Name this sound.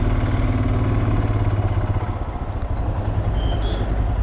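motorcycle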